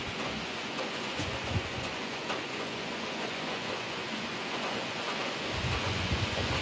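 Heavy rain falling steadily: a dense, even hiss with scattered ticks of single drops. Low gusts of wind start buffeting the microphone about five and a half seconds in.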